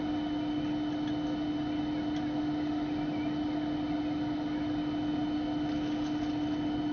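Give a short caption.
Dried fish deep-frying in hot oil in a wok.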